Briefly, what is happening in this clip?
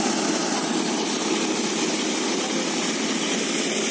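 Tractor-driven wheat thresher running steadily under load, the drone of its threshing drum and blower mixed with the tractor engine's hum as sheaves are fed through it.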